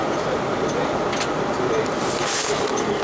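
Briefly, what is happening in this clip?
Cabin noise inside an MCI D4505 coach: a steady hum with people's voices in the background.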